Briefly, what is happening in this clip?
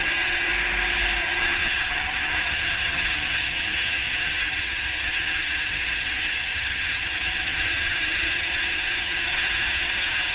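2007 Yamaha Attak snowmobile's four-stroke four-cylinder engine running hard at speed. Its note rises and falls slightly as the throttle and trail change, over a steady rush of wind and track noise.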